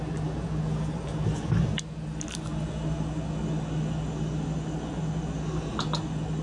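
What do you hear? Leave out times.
Water being circulated by a small pump through plastic tubing into a beaker, splashing loudly with a steady low hum underneath.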